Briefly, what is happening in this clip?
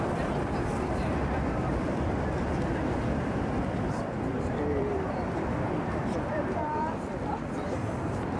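Busy city street ambience: a steady wash of passers-by talking mixed with traffic noise.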